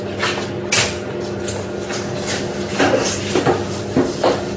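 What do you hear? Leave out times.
Floor mopping: a wet mop worked over a hard floor, with a few short knocks and scrapes from the mop and its handle.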